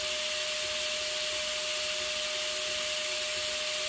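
FLSun S1 delta 3D printer running a high-speed print: a steady fan hiss with a constant tone through it.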